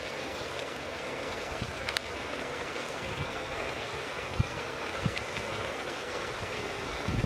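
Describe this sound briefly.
Chicken curry sizzling steadily in an aluminium pot over a charcoal fire.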